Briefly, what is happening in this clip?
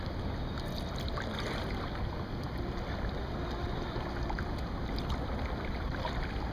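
A kayak moving through calm water: a steady rush of water along the hull, with scattered small drips and ticks from the paddle and boat.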